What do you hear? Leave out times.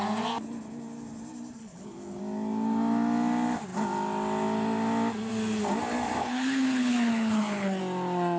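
Hillclimb race cars' engines at full power, the engine note climbing and dropping again and again as the cars accelerate, shift gear and lift off. Several separate passes follow each other with abrupt changes between them.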